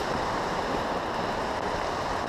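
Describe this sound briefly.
Steady rushing noise as the bike rides along a rough dirt trail.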